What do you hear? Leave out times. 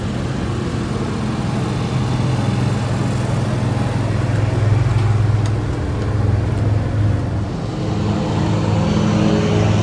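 An engine idling steadily, a low drone that swells and eases, with a few sharp clicks.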